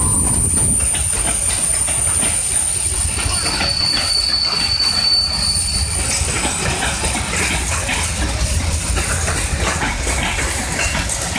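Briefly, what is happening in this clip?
Freight train rolling past.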